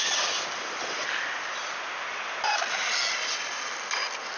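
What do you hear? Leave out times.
Brushless electric motor of an RC truggy running on a 3S LiPo, whining in bursts as the throttle is worked.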